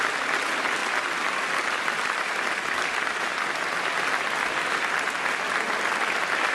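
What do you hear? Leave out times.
Arena crowd applauding steadily, a long ovation at the close of a badminton match.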